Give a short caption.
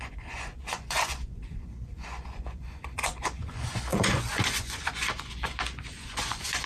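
Paper being cut with scissors and handled: a series of short, irregular snips and rustles.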